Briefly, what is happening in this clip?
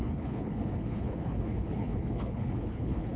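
Steady roar of an Airbus A320's IAE V2500 turbofan engines and rushing air, heard from inside the cabin beside the wing during the descent.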